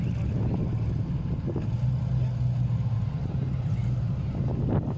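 Off-road 4x4's engine running steadily at low revs, a loud, even low drone.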